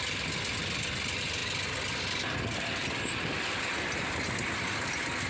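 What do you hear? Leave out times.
Tractor diesel engine running steadily while pulling a loaded dumper trailer, heard from the driver's seat close to the engine and exhaust.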